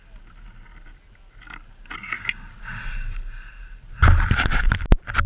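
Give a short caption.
Polaris Pro RMK Assault snowmobile's two-stroke engine running low.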